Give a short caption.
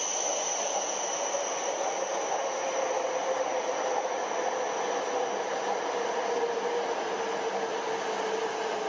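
E5-series Shinkansen bullet train running along a station track.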